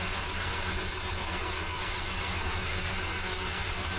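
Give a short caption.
A steady low mechanical drone with a fast, even pulse, unchanging throughout.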